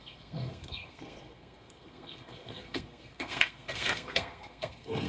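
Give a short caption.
Birds chirping in the background.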